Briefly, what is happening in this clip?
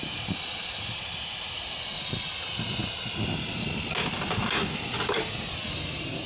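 Steady hiss of a torch flame heating copper in a melting dish.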